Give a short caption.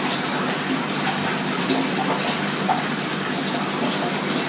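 Steady running water.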